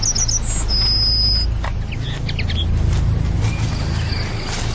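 Small birds calling in a woodland meadow: a quick run of about six high, short notes at the start, a steady high whistle about a second in, and scattered short chirps, with a fast high trill returning at the end. A low steady rumble runs underneath.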